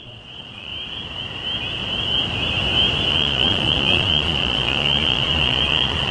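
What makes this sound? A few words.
cicada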